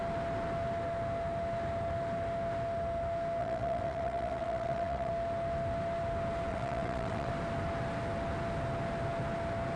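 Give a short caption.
Electric ducted fan of a Habu 50mm RC jet, heard from an onboard camera over heavy wind rush.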